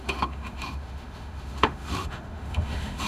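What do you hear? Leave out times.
Hard plastic parts of a Jandy variable speed pool pump rubbing and scraping as the diffuser is worked off over the impeller, with a few sharp clicks and knocks scattered through.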